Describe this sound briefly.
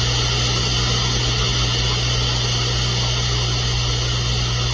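Steady hiss with a low electrical hum on the mission-control audio feed, unchanging throughout.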